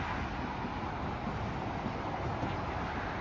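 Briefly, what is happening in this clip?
Steady expressway traffic noise, with cars and trucks passing one after another in several swells.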